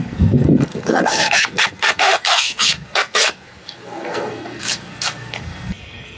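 Machete cutting and scraping into a fibrous coconut husk: a quick run of rasping strokes, with strips of husk pulled and torn away, then a few sparser strokes.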